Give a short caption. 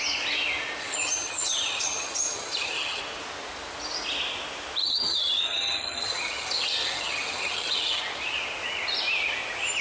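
Songbirds singing.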